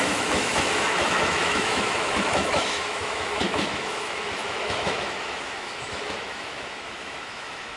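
Keio 8000 series electric train pulling away: wheels clattering over rail joints and a rumble that fades steadily as the last car passes and recedes. The rising tones of its Hitachi GTO inverter die away right at the start.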